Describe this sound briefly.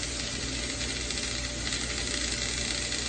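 Steady, even sizzling from frying pans on a stove: butter and freshly poured olive oil heating in one pan while green beans cook in another.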